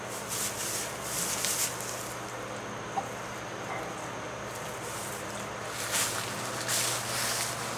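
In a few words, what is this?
straw rustling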